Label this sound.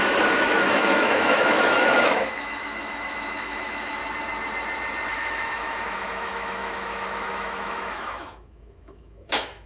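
coffee grinder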